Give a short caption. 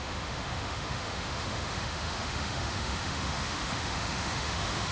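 Rushing water of a small forest waterfall and rapids, a steady hiss.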